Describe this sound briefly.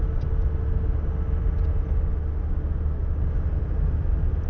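Camper van driving along a country lane: steady engine drone and road rumble.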